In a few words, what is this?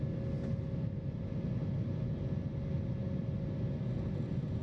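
airliner cabin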